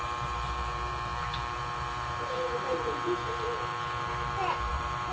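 Steady electrical mains hum with a buzzing edge, at an even level throughout.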